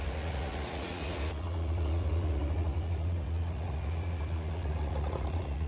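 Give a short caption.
Truck engines running with a heavy, steady low rumble.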